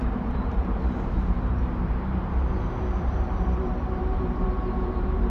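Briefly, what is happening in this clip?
Steady low background rumble with a few faint held tones.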